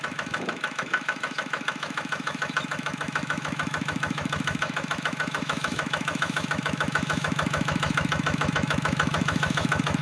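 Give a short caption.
Single-cylinder diesel engine of a two-wheel walking tractor running steadily under load as it pulls a plough through field soil, a rapid, even chugging.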